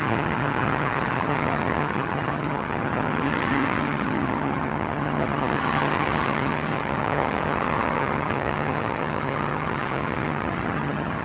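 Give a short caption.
Steady city road traffic.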